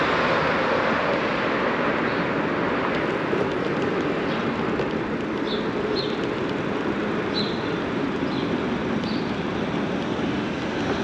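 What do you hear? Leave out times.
Steady rush of wind on the microphone with rolling tyre noise from riding a bicycle.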